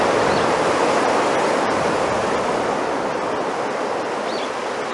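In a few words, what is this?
bamboo rustling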